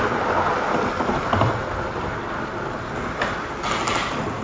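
Hornby OO-gauge model train running on the track, a steady rumble of wheels and motor that slowly fades, with a few sharp clicks along the way.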